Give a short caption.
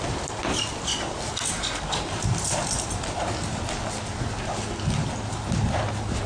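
Hoofbeats of a ridden horse trotting and cantering on soft wood-chip arena footing: a loose run of dull thuds, with two sharp clicks early on.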